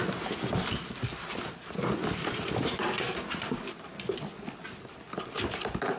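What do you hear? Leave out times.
Markiesje puppies shuffling and scrabbling inside a cardboard box, their claws scratching and tapping on the cardboard in irregular clicks and rustles.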